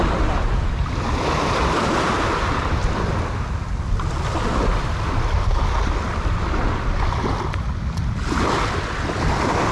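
Water washing at the shore, its rush swelling and fading every few seconds, with wind rumbling on the microphone.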